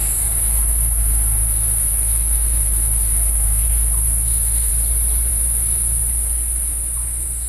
北投區桃源里, Taipei City - Morning in the park
Morning in the park, Sony PCM D50 + Soundman OKM II
台北市 (Taipei City), 中華民國, 22 June 2012